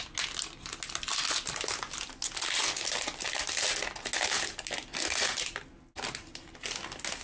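Foil trading card pack wrapper crinkling as gloved hands tear it open and pull it off the cards: a dense run of irregular crackles that dies away about six seconds in.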